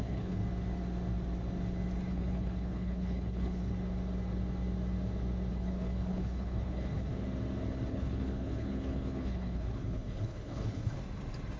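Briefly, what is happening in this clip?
Car engine and road noise heard from inside the cabin while driving.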